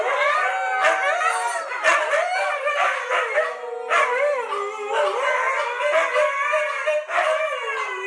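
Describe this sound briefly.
A group of huskies howling together, several long wavering howls at different pitches overlapping, rising and falling throughout.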